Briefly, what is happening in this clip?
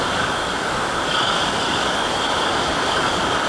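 Steady wash of surf on the shore, swelling slightly a couple of times.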